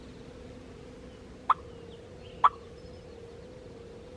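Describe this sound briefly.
Turkey yelps.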